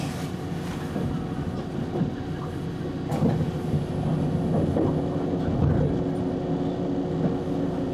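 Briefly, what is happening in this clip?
Electric train rolling to a stop at a station.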